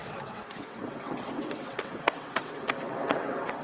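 A series of about eight sharp clicks or knocks at uneven spacing, starting about one and a half seconds in, over steady outdoor background noise.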